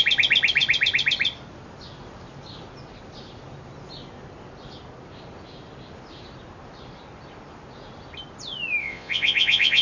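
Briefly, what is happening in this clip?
Male northern cardinal singing.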